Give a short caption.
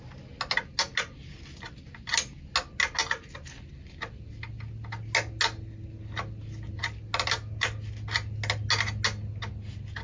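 A wrench working the brass oil line fitting on an oil burner, making irregular sharp metal clicks and taps throughout as the fitting is tightened.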